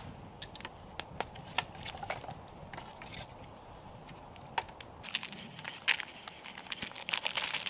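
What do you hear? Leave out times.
A knife scraping shavings off a split stick onto a strip of bark.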